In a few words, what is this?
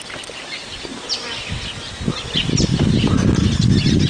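fly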